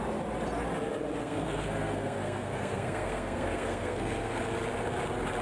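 Steady engine noise of a Douglas DC-7 flying overhead, the sound of its four Wright R-3350 turbo-compound radial piston engines.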